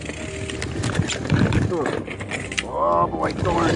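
Loaded mountain bike rattling and clattering over rough, brushy singletrack, with many sharp clicks and knocks. In the second half a man makes short wordless vocal sounds.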